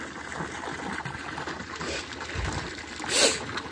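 A single short splash in a fish pond's water about three and a half seconds in, over a faint steady background hiss.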